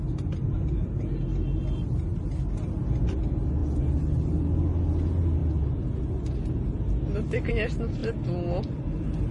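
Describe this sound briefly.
Steady low road and engine rumble heard from inside a moving car's cabin.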